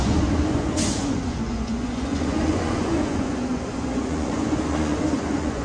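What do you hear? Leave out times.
Peterbilt front-loader garbage truck running.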